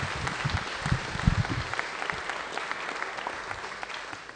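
Audience applauding, a dense patter of many people clapping that gradually dies away near the end.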